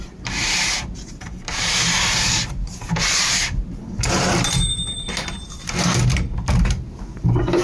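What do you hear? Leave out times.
Brother Deluxe 800T portable typewriter being handled: its carriage slides back and forth in a series of short rubbing, rasping runs.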